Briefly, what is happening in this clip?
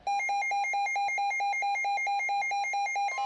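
Weather alert radio sounding a severe thunderstorm warning through its speaker. A brief high warbling data burst comes first.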